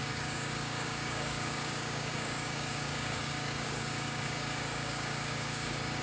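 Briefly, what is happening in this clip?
Small gasoline pressure-washer engine running steadily at full speed, driving a newly installed CanPump vertical axial pressure-washer pump.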